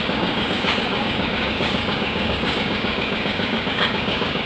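Steady rumbling background noise, with a few faint clicks about a second apart.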